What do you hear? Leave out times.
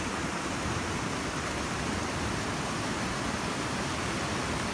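Small waterfalls and cascades of white water rushing over mossy rocks, a steady full rush that holds even throughout.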